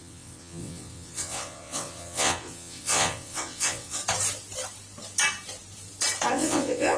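Spatula stirring and scraping onion, capsicum and tomato masala around a stainless steel frying pan, mixing in freshly added ketchup and spices, over a faint frying sizzle. The strokes start about a second in, come about twice a second, and grow louder and denser near the end.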